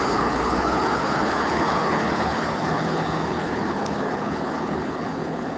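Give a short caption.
Class 158 Express Sprinter diesel multiple units running past, with a steady diesel engine and wheel-on-rail rumble.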